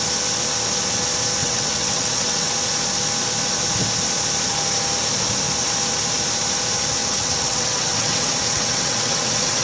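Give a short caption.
A 50-tonne truck crane's engine and hydraulics running steadily with a continuous high whine and a lower hum.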